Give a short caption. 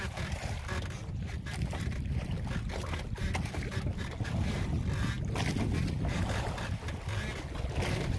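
Steady low rumble of a motorized outrigger fishing boat under way, with wind gusting on the microphone.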